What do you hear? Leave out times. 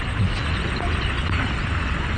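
Steady chorus of small animals calling in an open crop field.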